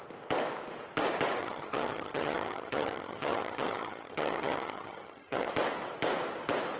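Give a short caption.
Aerial fireworks going off.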